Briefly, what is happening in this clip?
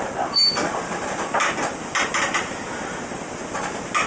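Barbell loaded with iron plates clicking and knocking against the bench and rack during incline bench press reps.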